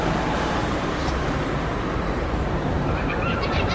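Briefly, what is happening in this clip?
Steady street traffic noise.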